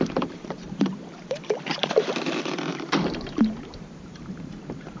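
Scattered knocks and clatters on a plastic fishing kayak as a just-landed giant trevally and barracuda and the tackle are handled. A short rush of noise comes a little after one and a half seconds in.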